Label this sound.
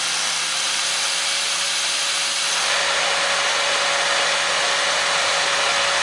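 angle grinder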